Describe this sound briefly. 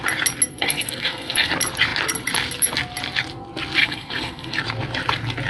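A wire whisk stirring a thick semolina-and-wheat-flour batter in a container: wet squelching and scraping.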